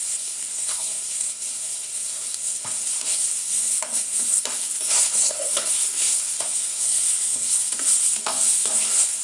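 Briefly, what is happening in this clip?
Diced onion and tomato sizzling steadily in oil in a frying pan, with a spatula scraping and clicking against the pan as the vegetables are stirred.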